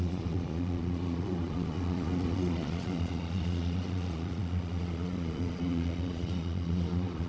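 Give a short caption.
Freight train of container and curtain-sided wagons rolling past close by: a steady, loud rumble of wheels on rail with occasional faint clicks.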